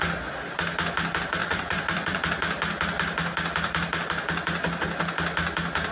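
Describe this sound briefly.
Laptop keyboard keys being tapped.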